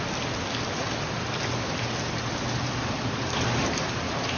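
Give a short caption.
Rain falling steadily: an even hiss of many drops.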